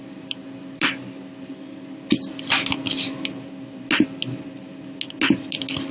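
Scattered clicks of a computer mouse and keyboard: about five sharp single clicks a second or so apart, with a few fainter ones between, over a faint steady hum.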